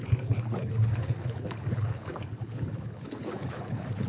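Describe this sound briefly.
Wind buffeting a small action-camera microphone and choppy water slapping a fishing kayak's hull, steady throughout, with a low hum underneath and scattered small knocks and splashes.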